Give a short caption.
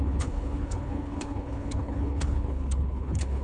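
Escort boat's engine running, heard from inside the wheelhouse as a steady low drone.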